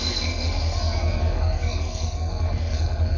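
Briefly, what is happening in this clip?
EMD SD40 diesel locomotive passing close by: a heavy diesel rumble that builds to its loudest just before the locomotive goes past.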